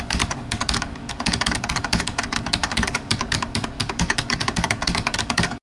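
Rapid typing on a keyboard: a dense run of key clicks, many a second, that starts abruptly and cuts off suddenly just before the end.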